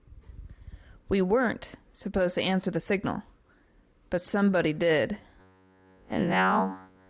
Speech > Solo speech
“The Signal” (sci-fi / alien contact / apocalyptic)
A sci-fi warning filled with tension, setting up a story about forbidden transmissions or catastrophic contact.
alien, Script, sci-fi